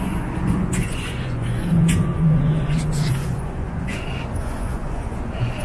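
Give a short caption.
Street traffic: car engines running and passing, with a steady low engine hum.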